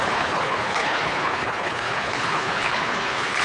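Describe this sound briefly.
Ice hockey pucks and sticks striking the boards and ice during pre-game skating, a handful of sharp thuds and slaps over the steady noise of an ice arena.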